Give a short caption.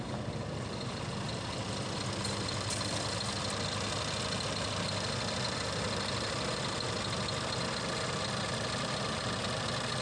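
Scania R480 truck's diesel engine idling steadily, with a few brief sharp knocks.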